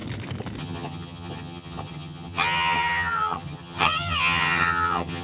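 Two long high-pitched wailing cries, each about a second. The second wavers before it falls away. Before them, a steady crackling haze like a house fire burning.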